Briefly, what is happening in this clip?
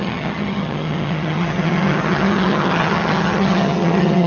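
Audi Quattro rally car's five-cylinder engine driven hard, approaching and passing several times in succession. Its pitch climbs, drops with each gear change and climbs again.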